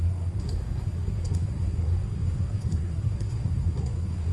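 Computer mouse clicking: about six sharp, light clicks at uneven intervals, each a quick press-and-release double tick, over a faint steady low hum.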